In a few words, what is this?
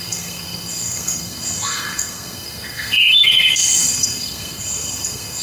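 bird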